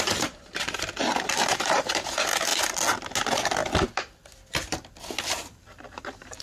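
Clear plastic blister packaging of a diecast model car crackling and clicking as it is pried open. About four seconds in there is a sharp click, followed by sparser clicks and taps.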